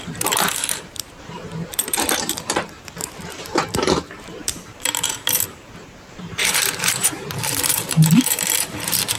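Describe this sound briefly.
Loose plastic Lego bricks clattering and clicking as hands rummage through a pile and fit bricks together. The sound comes in busy spells of dense rattling.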